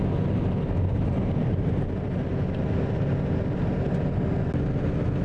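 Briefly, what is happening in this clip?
Steady rumble of tyre, road and engine noise inside a vehicle's cabin travelling at highway speed.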